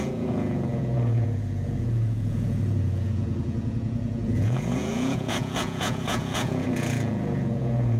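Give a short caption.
2001 Chevy 1500's 4.8 L V8, with its catalytic converters removed and a Flowmaster 40 Series muffler fitted, revved while parked.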